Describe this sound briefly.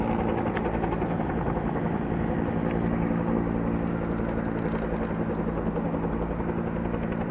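A firefighting helicopter flying with its water bucket.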